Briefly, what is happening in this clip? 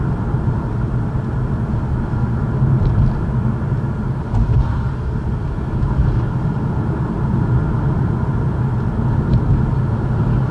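Steady rumble of road traffic: car engine and tyre noise.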